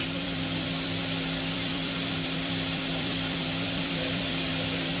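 Roku-Roku Sanyo HC-658 high-speed vertical machining centre running under power: a steady machine hum with a few constant low tones and an even hiss, with a brief rush of noise right at the start.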